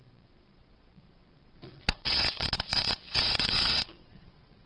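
Arc welder tack-welding a steel washer onto a broken motor-mount bracket to repair it: a sharp click about two seconds in, then loud crackling of the arc in four short bursts over about two seconds.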